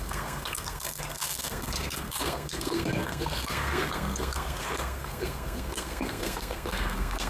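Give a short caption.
Eating sounds: two people chewing and biting dhido, fish curry and fried fish by hand.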